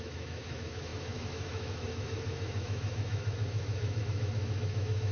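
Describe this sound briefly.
Converted steel-drum clothes washer spinning a basket of washed greens: the spin motor and drum hum steadily, growing louder as it spins up to speed to throw water off the leaves.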